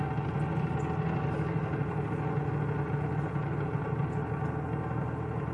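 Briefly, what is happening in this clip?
Live trio of saxophone, double bass and electric guitar playing a slow, droning passage of held notes, steady and low-heavy, with no clear beat.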